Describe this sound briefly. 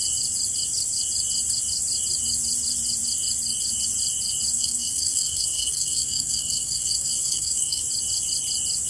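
Night chorus of crickets and other insects: a steady, fast-pulsing high trill.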